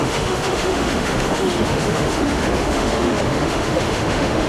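Narrow-gauge steam train running: a loud, steady noise of the train on the rails with a quick, regular pulse.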